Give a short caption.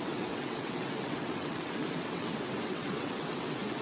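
A fast, strong-running mountain river rushing over boulders in whitewater, making a steady, unbroken rush of water.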